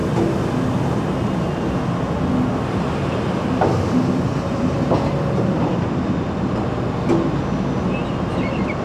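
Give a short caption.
Packhouse bin-handling machinery running steadily: powered roller conveyors moving plastic fruit bins, with scattered clanks and knocks.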